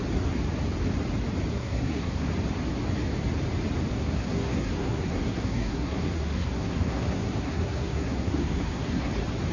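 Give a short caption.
A large waterfall heard close up.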